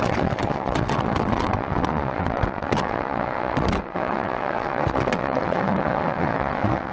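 Loud rustling and crackling of a camera microphone rubbing against clothing or a bag, with many sharp clicks.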